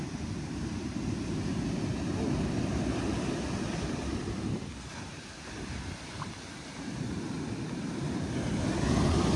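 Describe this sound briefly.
Ocean surf breaking and washing up the beach, with heavy wind buffeting on the microphone.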